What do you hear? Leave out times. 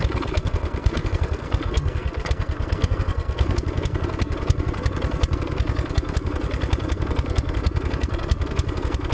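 Mini bike's small single-cylinder engine running steadily at idle, with an even, rapid firing beat.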